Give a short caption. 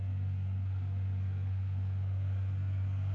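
Fendt Favorit 511 C tractor's six-cylinder diesel engine running under load while pulling a log-laden timber trailer.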